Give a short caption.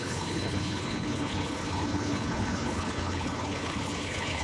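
Norfolk Southern GE Dash 9 locomotive's Nathan Airchime K5LA horn sounding the grade-crossing signal, long, long, short, long, a multi-note chord.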